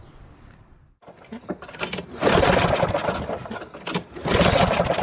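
A Lawn-Boy mower's small OHV engine being cranked with the recoil pull-starter twice, the first pull about two seconds in, while a spark tester is on the plug lead; it turns over without catching.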